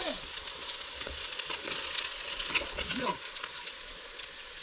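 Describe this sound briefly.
Pieces of food sizzling as they fry in oil in a metal pot, with a spoon scraping and turning them.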